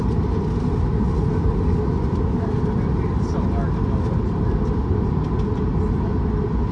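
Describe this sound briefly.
Cabin noise of a Boeing 737 MAX 8 taxiing: the CFM LEAP-1B engines running at low taxi thrust, a steady hum with a steady high whine over it, heard from inside the cabin.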